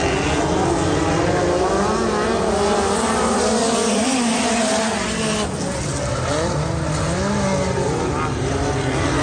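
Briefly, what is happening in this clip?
A pack of USAC midget race cars running at racing speed. Their engines swell and rise in pitch.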